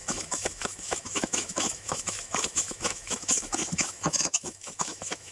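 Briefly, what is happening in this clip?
Metal potato masher pressing boiled potatoes in a stainless steel bowl: rapid, repeated squashing strokes with the masher knocking and scraping against the bowl.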